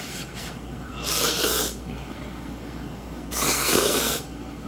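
Two long, noisy slurps of instant noodles, one about a second in and another past the middle, each lasting just under a second.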